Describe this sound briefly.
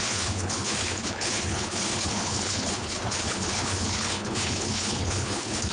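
Aluminium foil crinkling and rustling as it is folded by hand around a roll, over a low steady hum.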